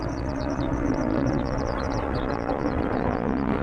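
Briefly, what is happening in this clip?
Airbus A340-300 airliner's four CFM56 turbofan engines passing overhead.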